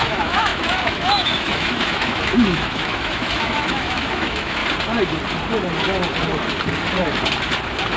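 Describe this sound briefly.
Players and coaches calling and shouting across a football pitch, over a steady background hiss.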